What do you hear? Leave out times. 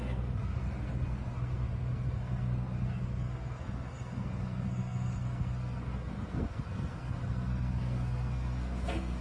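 1982 Ford fire and rescue truck's engine running steadily as the truck pulls away and drives slowly across a concrete lot.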